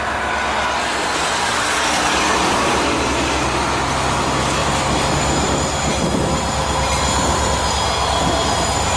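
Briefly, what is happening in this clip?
Norfolk Southern EMD SD40-2 diesel locomotive's two-stroke V16 engine running steadily as it approaches and passes, growing gradually louder.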